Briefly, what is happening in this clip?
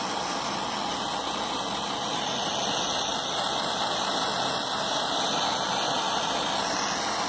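Handheld torch flame hissing steadily as it is played over heat-shrink tubing on a wire splice to shrink it.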